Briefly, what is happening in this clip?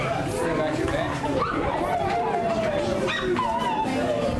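Overlapping chatter of several children and adults talking at once, with higher children's voices rising above the rest and no single voice clear.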